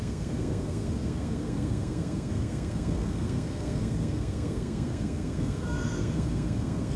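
Steady rushing cabin noise inside a Boeing 737-700 on final approach, from its engines and the airflow. Near the end come two short high-pitched cries, the second rising and then falling.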